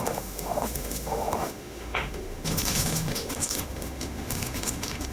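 A plastic roller massager rolling over the fingers, its rollers sounding in a repeating rhythm about twice a second. About one and a half seconds in comes a sharp click, then the wet, sticky sound of a brush spreading a thick gel mask over skin, full of small clicks.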